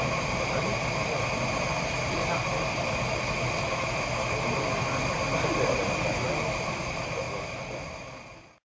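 Steady hiss of steam blowing off from the safety valves of a 15-inch-gauge 4-6-2 steam locomotive standing in steam, with a few fixed whistling tones in it. It fades out near the end.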